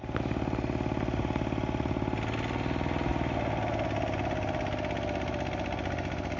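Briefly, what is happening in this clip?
Power tiller's single-cylinder diesel engine running steadily under load as the walking tractor works through deep paddy mud.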